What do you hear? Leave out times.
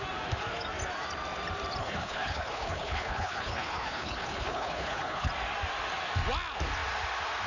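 A basketball being dribbled on a hardwood court amid the steady noise of a large arena crowd.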